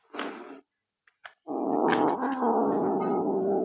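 A short rustle against the nylon backpack about half a second in, then, from just before halfway, a kitten's long, low growl that lasts about three seconds.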